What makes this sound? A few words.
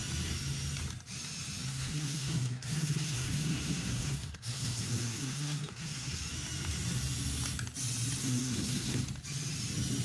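toy motor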